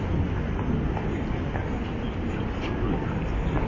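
City street ambience: a steady low rumble of traffic with scattered footsteps on paving and faint voices of passers-by.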